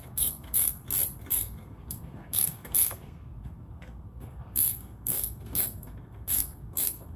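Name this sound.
ratchet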